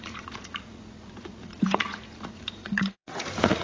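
Soft wet squishing and clicking of a silicone spatula stirring soapy slime in a glass bowl, as baking soda and salt are mixed in to activate and thicken it. A faint steady hum runs underneath, and the squelching gets louder after a brief break about three seconds in.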